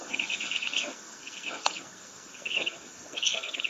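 A bird calling in short bursts of rapid repeated notes, about five bursts in four seconds.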